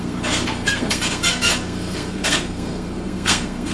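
Short scratchy squeaks and rustles as a person shifts about on a bed: several in quick succession in the first two seconds, then a few single ones.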